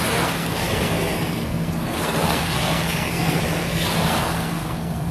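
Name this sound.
waves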